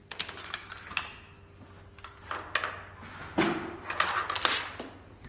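Plastic play dough cutters and a toy rolling pin clattering as they are taken out of a wicker basket and set down on a plastic tray: scattered light clicks and clacks, busiest and loudest in the second half.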